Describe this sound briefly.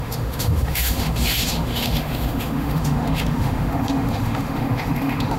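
Turkish Angora cat chewing small chunks of food from a plate: soft, scattered crunches and clicks, a few louder ones, over a faint steady hum.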